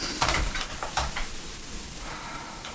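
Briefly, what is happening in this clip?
Computer keyboard keystrokes and clicks: a few separate, irregularly spaced taps, each with a light thud.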